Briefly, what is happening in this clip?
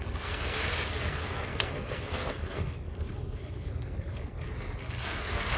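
A kitchen sponge being squeezed and kneaded by gloved hands in thick, foamy cleaning-powder paste: wet squelching and squishing that swells and fades with each squeeze.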